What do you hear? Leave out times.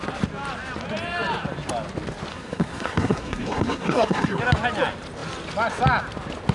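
Indistinct shouts of footballers calling across the pitch.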